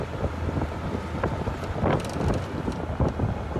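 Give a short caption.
Wind buffeting the microphone: a steady low rumble broken by irregular gusts.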